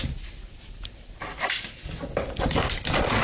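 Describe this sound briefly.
Cardboard shipping box being pulled and torn open by hand, with irregular tearing, scraping and knocking of the cardboard. It comes in fits and starts with short pauses, as the box is awkward to get open.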